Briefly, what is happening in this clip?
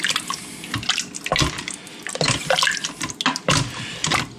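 Wooden spoon stirring thick cream soup, broth and raw chicken pieces in a stainless-steel Instant Pot inner pot: wet sloshing and squelching with irregular light knocks of the spoon against the pot.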